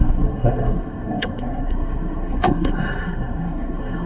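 Kintetsu electric train running on the Kyoto Municipal Subway Karasuma Line, heard from inside the front car: a steady rumble of running noise with a faint hum. A few sharp clicks sound over it, the loudest about two and a half seconds in.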